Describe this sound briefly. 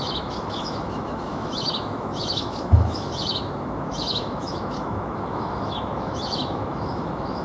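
Birds chirping: short, sharp calls repeated throughout, over a steady background hiss.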